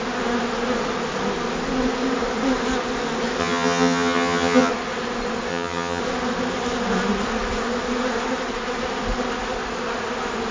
Soundscapes > Nature
In the bee box2- swarm of bees mono
Very close to the beehive... Only got one stitch :-) "sum, sum, sum" Some birds in the background.
hive, bee, swarm, buzzing, buzz, bees, beehive, hum, insects